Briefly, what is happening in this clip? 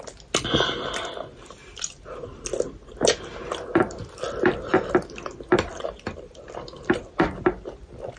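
Close-miked chewing and wet mouth noises of someone eating pounded yam and spinach sauce with snail and fish, with irregular short clicks and smacks.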